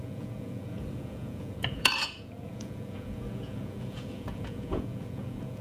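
A metal spoon set down in a glass bowl: two quick clinks about one and a half seconds in, the second loud and ringing briefly. A softer knock follows later, over a steady background hum.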